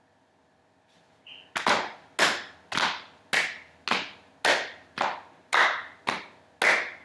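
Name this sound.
hand clap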